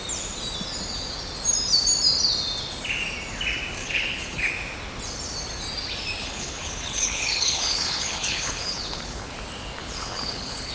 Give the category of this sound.
Soundscapes > Nature